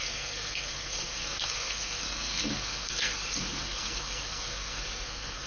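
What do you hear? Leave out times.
Raw potato wedges frying in hot vegetable oil in a shallow pan: a steady sizzle with scattered small crackles as the wedges are laid in.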